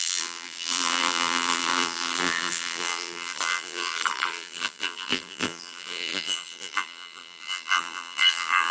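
Metal clinks and knocks from a van's spare-wheel winch cable, its cradle and a steel wheel brace as the spare wheel is unhooked and pulled out from under the van, with scraping noise early on and again near the end.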